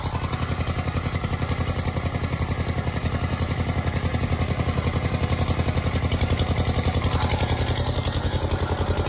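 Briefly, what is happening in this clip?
Diesel generator engine running steadily, with a rapid, even thumping beat.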